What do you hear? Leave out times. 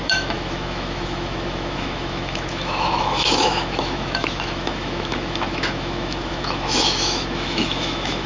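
Wooden chopsticks clicking and scraping against a ceramic rice bowl while eating, a few separate sharp clicks over a steady low room hum, with chewing in between.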